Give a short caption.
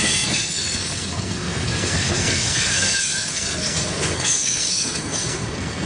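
Loaded coal train rolling slowly past: the steady rumble of heavy freight cars on the rails, with high wheel squeal coming and going.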